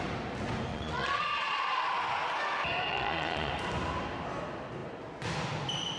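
A volleyball struck hard right at the start, followed by shouting from players and spectators. A second sharp hit comes about five seconds in, then a short high whistle blast near the end.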